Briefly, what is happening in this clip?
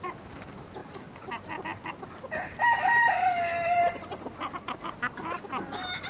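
Chickens clucking.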